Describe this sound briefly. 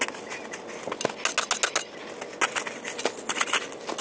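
Fast-forwarded shoveling of soil into a hole: rapid shovel scrapes and dirt clods pattering down.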